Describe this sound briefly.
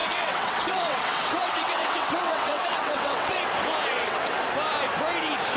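Hockey arena game sound: a steady crowd roar with several sharp clacks of sticks and puck on the ice, and a voice over it.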